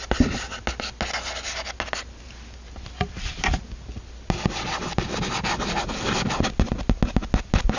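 Plastic stylus writing on a pink LCD writing tablet close to the microphone: scratchy strokes and light clicks, then a quick run of sharp taps near the end.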